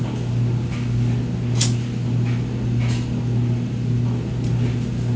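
Room tone: a steady low electrical hum, with one sharp click a little over one and a half seconds in and a few faint ticks.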